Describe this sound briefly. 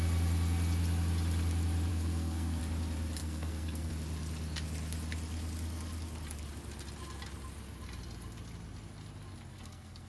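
Car engine running as it tows the loaded boat trailer.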